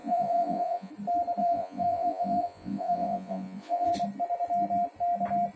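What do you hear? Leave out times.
Morse code.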